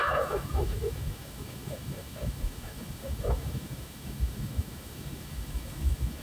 Soundscapes > Nature
Ravens in Redwoods Forest, Caws, Wings Batting, Spectral Isolated
Ravens flying in the Redwoods of Humboldt County, California. Cleaned up and honed in on the sounds using Izotope RX and Reaper.
atmosphere, soundscape, birdsong, wildlife, birdsounds, field-recording, spring, ravens, ambience, caws, fall, birds, redwoods, forest, echo, animal-sounds, raven, natural, echos, animal, wings, flying, caw, flutter, tweet, bird, nature, animals, ambient, woods